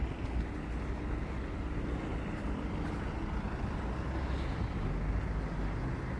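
Road traffic on a wet city street: vehicle engines and tyres running as a steady rumble.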